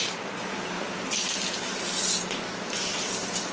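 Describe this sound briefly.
A steady low hum, with a few short rustling hisses and faint clicks of something being handled over it.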